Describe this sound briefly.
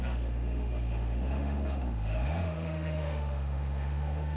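A superbike engine being revved, the throttle blipped again and again so the pitch rises and falls.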